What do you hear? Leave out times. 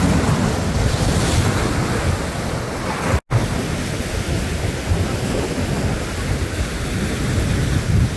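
Sea waves washing and breaking over shoreline rocks, with wind buffeting the microphone.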